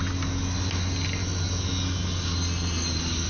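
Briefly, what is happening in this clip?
Boat motor running at a steady speed.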